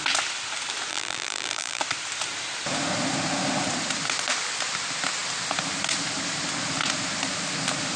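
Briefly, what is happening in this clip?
Wood fire crackling inside a stone-and-clay oven, with sharp, irregular pops and snaps throughout.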